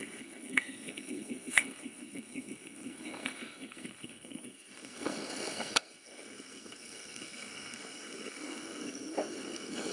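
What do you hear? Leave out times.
Coleman Dual Fuel 533 single-burner liquid-fuel stove being lit cold.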